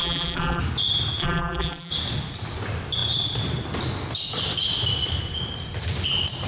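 Basketball game play: a ball bouncing on the court in an uneven rhythm of about two bounces a second, with short high-pitched sneaker squeaks between the bounces.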